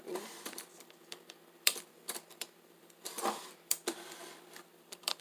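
Scattered light clicks and taps, about eight of them at irregular intervals, from a phone camera being handled and turned on its small tripod.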